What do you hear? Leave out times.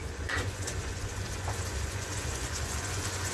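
Spiced onion-and-chilli masala paste sizzling and bubbling in oil and a little water in an electric cooker pot while it is cooked down, the sizzle growing slowly louder as it heats.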